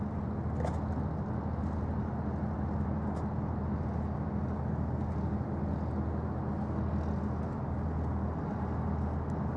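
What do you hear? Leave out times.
Steady low drone of the ferry MV Normandie's engines and machinery heard on board, an even hum with a haze of wind and water noise over it.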